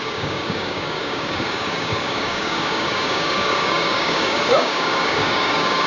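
Steady rushing drone of a data centre server hall's fans and cooling air, with faint steady whining tones in it. It grows louder as the hall is entered.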